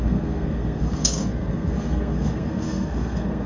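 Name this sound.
tent fabric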